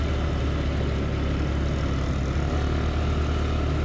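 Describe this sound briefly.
Grizzly 200cc ATV engine running steadily at an even pace while riding, with no revving or change in speed.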